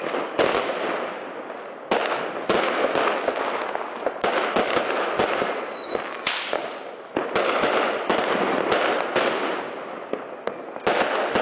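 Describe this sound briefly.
Fireworks and firecrackers going off in a dense, unbroken barrage of overlapping bangs and crackling.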